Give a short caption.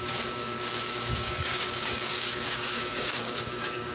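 Soft rustling and scattered light clicks of hands handling small parts and packaging, over a steady faint electrical hum.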